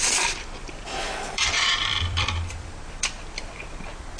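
Eating sounds: chewing a mouthful of rice and bulgogi, with a few sharp clicks of metal chopsticks against the dish.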